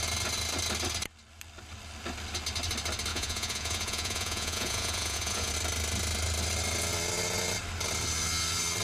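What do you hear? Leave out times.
Racing kart engine heard onboard at full throttle, its pitch climbing steadily as the kart accelerates.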